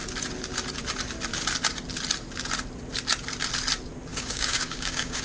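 3x3 speedcube being turned at high speed during a timed solve: a dense, rapid stream of plastic clicks from the layer turns, with a brief pause about three and a half seconds in.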